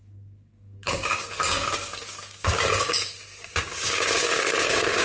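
Mussels in their shells tipped into a hot stainless steel pot: shells clattering and knocking against the metal, then from about four seconds in a steady, loud sizzling hiss as the wet mussels hit the hot base and steam.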